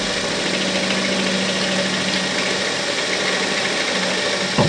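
Cordless drill running steadily under load, a step bit widening a hole in the thin sheet metal of a pickup bed side: a constant motor tone under a harsh metal-cutting grind, with a short knock near the end.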